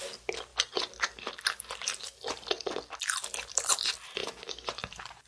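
Close-miked chewing of a Jjapaghetti noodle wrap: a quick, dense run of small mouth clicks and crunches, with a louder burst near the end.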